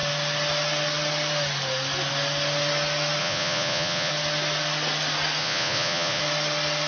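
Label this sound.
electric motor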